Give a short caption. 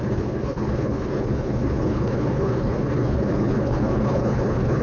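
Steady low hum with hiss, slowly growing louder: the background noise of an old recording.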